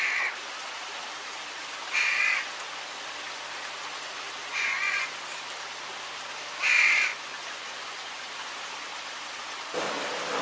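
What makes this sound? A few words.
bird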